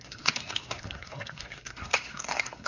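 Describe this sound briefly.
A pit bull chewing and biting raw meat close to the microphone: wet, crackling chews and crunches.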